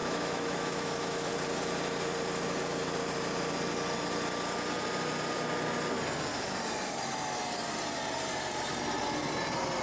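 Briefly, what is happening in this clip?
Wood-Mizer portable band sawmill running: its engine idles.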